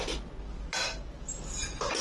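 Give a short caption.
Stainless-steel spoon clinking and scraping against steel bowls and a small steel lunch-box tin while gravy is served out.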